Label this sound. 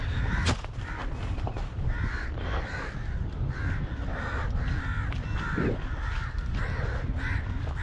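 crow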